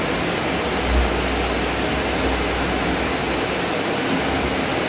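Steady, even rushing hiss of background noise, with a low rumble from about one to four seconds in.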